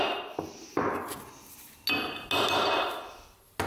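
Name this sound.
hammer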